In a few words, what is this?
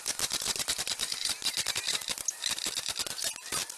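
impact driver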